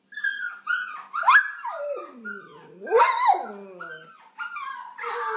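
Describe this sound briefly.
German Shepherd howling in two long bouts of wavering calls that slide up and down in pitch.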